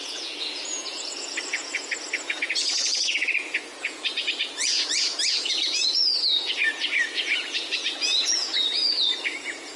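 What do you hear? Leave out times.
Songbirds singing.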